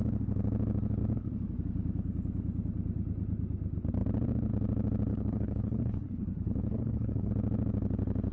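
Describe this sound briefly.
Triumph Scrambler 1200 XC's 1200 cc parallel-twin engine running under way in city traffic, its note rising and dropping back several times as the bike accelerates and eases off.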